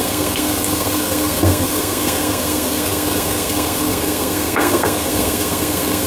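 Chopped garlic frying gently in oil in a nonstick wok, a low steady sizzle, waiting to turn light brown. Two sharp knocks cut through it, one about one and a half seconds in and a double one about four and a half seconds in.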